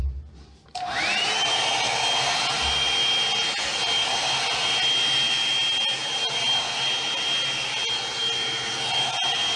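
Hot-air brush dryer switched on about a second in, its motor spinning up with a rising whine that settles into a steady high whine over the rush of blown air as it dries wet hair.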